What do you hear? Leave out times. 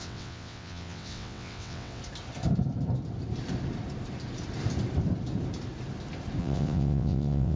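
Thunderstorm: heavy rain hissing steadily, with rolling thunder rumbling low and long.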